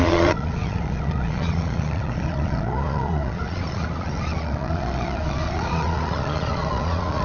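Electric motor and gearbox whine of a scale RC crawler truck driving through mud, rising and falling with the throttle: it swells and drops about two and a half seconds in, then climbs again about five and a half seconds in and holds. A louder stretch with a lower whine cuts off abruptly under half a second in.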